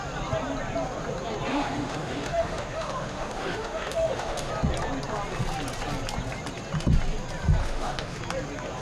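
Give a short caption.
Distant, indistinct shouts and calls of players and spectators across an outdoor soccer field.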